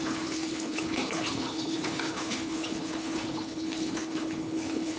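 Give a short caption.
Steady low hum with scattered faint clicks and taps from baby macaques handling and eating jackfruit and a knife peeling a fruit.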